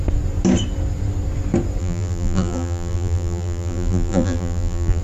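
Scattered clicks and knocks of a plastic compression-driver tweeter and its horn being handled and twisted together by hand, the loudest less than a second in, over a faint low hum.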